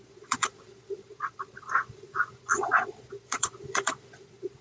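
Sharp computer mouse clicks, in quick pairs about half a second in and again near four seconds, with softer irregular ticks in between, over a faint steady hum.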